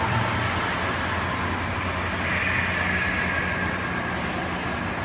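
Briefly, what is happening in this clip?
Steady background noise of a busy train-station concourse: a constant low hum under an even wash of distant activity.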